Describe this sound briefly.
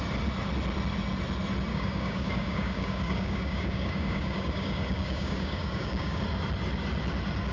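A lash-up of Norfolk Southern diesel-electric locomotives, including a rebuilt GE AC44C6M, moving past close by, their engines running with a steady low drone under a spread of rail noise.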